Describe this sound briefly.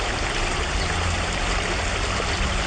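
Japanese white-eye singing.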